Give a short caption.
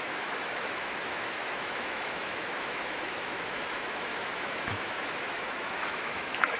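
Steady rush of a flowing mountain creek.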